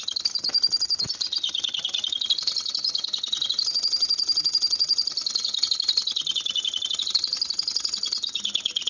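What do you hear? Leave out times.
Köhler tin toy bird chirping.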